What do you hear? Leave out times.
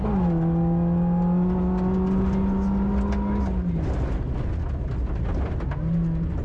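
Citroën C2 VTS rally car's 1.6-litre four-cylinder petrol engine, heard from inside the cabin, accelerating hard on a gravel stage with gravel noise under the tyres.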